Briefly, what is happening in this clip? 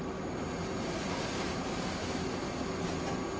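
CNC lathe running while turning a metal workpiece, a steady mechanical noise.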